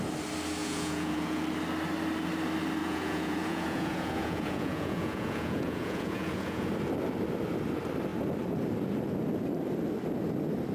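Skid steer loader's engine running as the machine drives along, at first with a steady hum, growing rougher and louder from about six and a half seconds in.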